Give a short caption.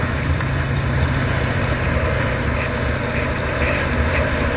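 Harley-Davidson V-twin motorcycle engine running at cruising speed, a steady low note that shifts a little in pitch as speed changes.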